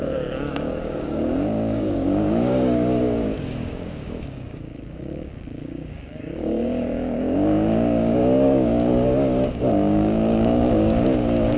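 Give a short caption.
Off-road motorcycle engine running under changing throttle.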